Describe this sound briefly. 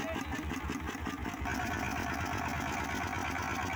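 A 25 hp Petter diesel boat engine running steadily, with a rapid, even knocking beat.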